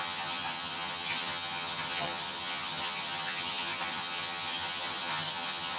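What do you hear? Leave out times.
Cubes of pork neck frying in hot oil in a frying pan.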